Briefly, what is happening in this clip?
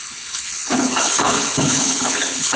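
Chopped mushrooms, onion, garlic and capsicum sautéing in olive oil in a steel frying pan: a steady sizzle, with a steel ladle stirring and the pan being tossed now and then.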